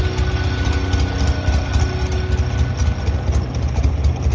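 IMZ Ural M-72 motorcycle's side-valve flat-twin engine idling with an even, low throb.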